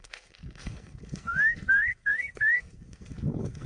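A person whistling four short rising notes in quick succession, about one and a half seconds in, with a low rustle underneath.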